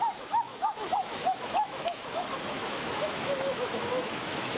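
A run of short, arching pitched calls, about three a second, fades out over the first two seconds or so. After that comes the steady rushing of a rocky forest stream.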